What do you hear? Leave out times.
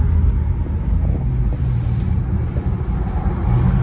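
Low rumble of road and engine noise inside a moving Acura car.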